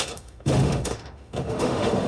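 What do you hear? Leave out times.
Clicks and knocks of a cargo van's sliding side door and gear inside it being handled.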